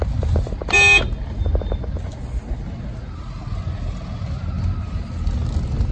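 Stop-and-go city traffic heard from inside a car: a steady low engine and road rumble, with one short, loud vehicle horn honk about half a second in.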